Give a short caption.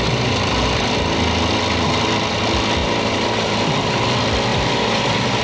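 Small boat's motor running steadily at low speed, a constant even hum with an uneven low rumble underneath.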